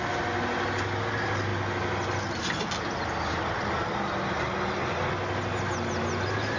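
Caterpillar 988B wheel loader's diesel engine running steadily under load as the machine drives with a marble block raised in its forks.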